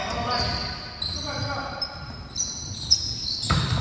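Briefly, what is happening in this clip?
Players' voices calling and talking during an indoor volleyball game, broken by several sharp thuds of the ball being hit and striking the wooden floor, in a large hall.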